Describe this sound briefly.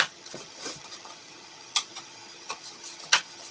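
Screwdriver working the screws out of the underside of an old bentwood chair's seat: irregular small clicks and ticks of the blade in the screw heads and against the wood.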